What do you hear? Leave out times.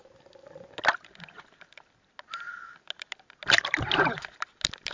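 Underwater sound around a diver's camera: gurgling, sloshing water with many scattered short clicks and crackles.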